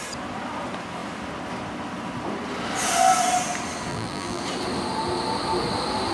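Docklands Light Railway train running on the rails and arriving at a platform. There is a sudden louder burst about halfway through, then a brief wheel squeal and a thin high steady whine.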